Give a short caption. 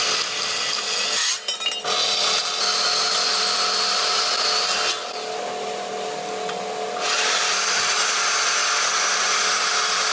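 Portable band saw running and cutting through steel angle iron: a steady motor hum throughout, with the harsh cutting noise coming in long stretches and easing off a few times in between as the blade bites and lets up.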